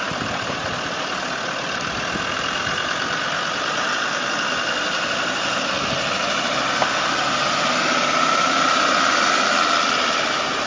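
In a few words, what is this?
4x4 engine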